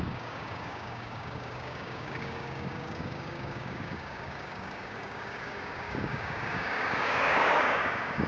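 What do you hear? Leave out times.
Road traffic on a multi-lane road.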